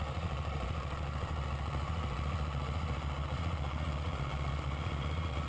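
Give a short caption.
Motorcycle engine running steadily with no revving, its sound strongest at the low end, heard from a camera riding on the moving bike.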